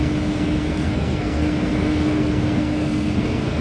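Interior of a Stadler B85600M tram standing still, its onboard equipment humming steadily: one held tone over a low, even rumble.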